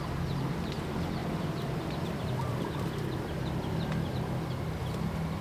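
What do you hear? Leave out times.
Birds chirping in short, quickly repeated falling notes over a steady low hum.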